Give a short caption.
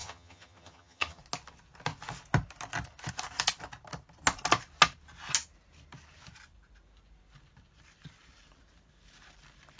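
Clear plastic tub being opened by hand: a quick run of sharp plastic clicks and crackles as the taped lid is peeled and prised off.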